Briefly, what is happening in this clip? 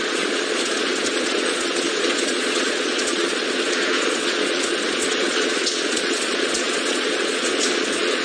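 Recorded rain ambience playing as a steady background: an even hiss of falling rain with faint scattered drop ticks.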